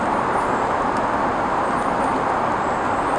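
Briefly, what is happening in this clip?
Steady, even background hiss of outdoor ambience, with a few faint, thin, very high bird notes now and then.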